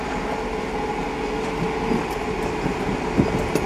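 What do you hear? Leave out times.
LMS Stanier Black Five steam locomotive running along the track.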